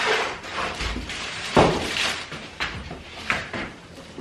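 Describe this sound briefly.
A soft-sided suitcase being unpacked from its cardboard box and handled: rustling of cardboard and packaging, broken by repeated sharp knocks and thumps as the case is lifted out and set down on its wheels.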